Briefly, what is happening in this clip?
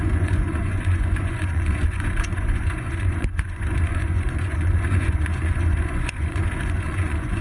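Steady low wind buffeting and road vibration picked up by a seat-post-mounted GoPro Hero 2 on a moving bicycle, with a few small knocks from bumps in the pavement.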